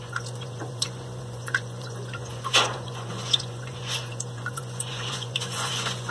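Water dripping and trickling irregularly from a rock waterfall filter in a reptile enclosure, with one louder drip about two and a half seconds in, over a steady low hum.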